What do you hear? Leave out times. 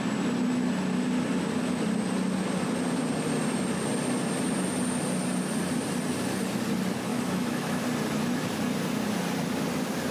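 CrossCountry Class 220/221 Voyager diesel multiple unit running in along the platform, its underfloor diesel engines growing louder as it comes near.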